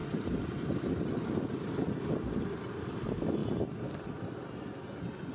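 Steady low rumble of wind buffeting the microphone while the camera moves along an open road.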